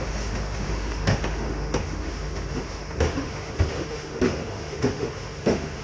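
Footsteps climbing a flight of stairs: about eight short knocks at an even walking pace, starting a second in.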